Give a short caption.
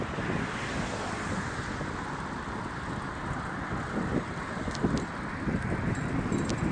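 Rolling and wind noise of a recumbent bicycle being ridden beside a busy road.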